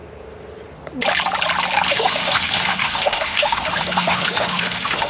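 Garden fountain: water falling from a rock-filled tray and splashing steadily into a stock-tank pond, starting suddenly about a second in.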